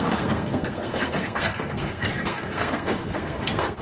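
Building contents shaking in a strong earthquake: a continuous din of many rapid knocks and rattles over a low rumble.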